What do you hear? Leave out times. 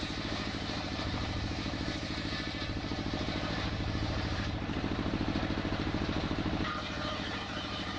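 Engine-driven circular saw on a sawmill table ripping wooden planks.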